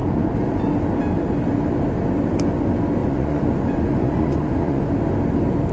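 Steady low rumble of a car cruising on a highway, heard from inside the cabin: engine and tyre-on-road noise with a constant low hum.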